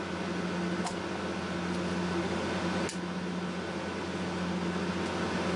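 Steady electrical hum with a hiss over it, from mains-powered high-voltage gear that is switched on but not working; two faint clicks, about half a second in and about two and a half seconds in.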